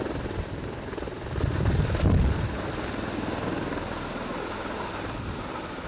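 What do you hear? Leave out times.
CV-22 Osprey tilt-rotors hovering and flying low in helicopter mode.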